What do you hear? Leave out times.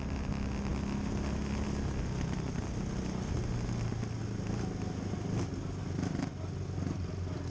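Quarter midget race car's small single-cylinder engine heard from onboard, running hard at racing speed.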